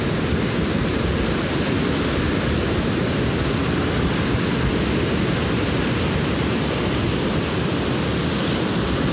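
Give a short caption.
Steady surf: waves breaking on a sandy beach, a constant rushing noise with no distinct events.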